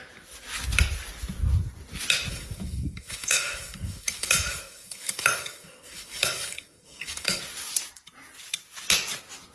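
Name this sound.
hoof trimming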